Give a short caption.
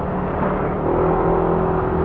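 Motorcycle engine running steadily while riding, with a continuous low hum and road noise.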